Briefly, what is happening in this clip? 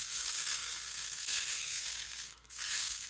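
Thin Spectra artist tissue paper rustling and crinkling as hands lay it over inked vines on a gel plate and rub it down.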